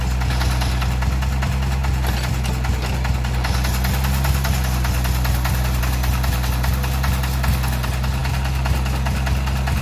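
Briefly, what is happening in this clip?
Diesel engines running steadily at one even, low pitch: the single-cylinder diesel of a three-wheeled tractor idling close by, with a Komatsu MR30 mini excavator working beside it.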